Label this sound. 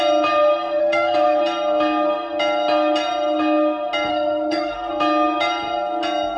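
church bell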